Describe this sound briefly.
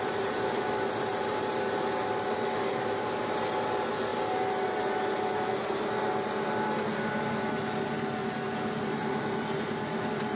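John Deere 6330 tractor's diesel engine and the PTO-driven John Deere 1365 disc mower running steadily under load while cutting tall reed canary grass, heard from inside the tractor cab as an even drone with a steady hum.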